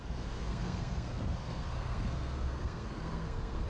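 Steady road traffic noise: vehicle engines running with a low hum under a broad rushing sound.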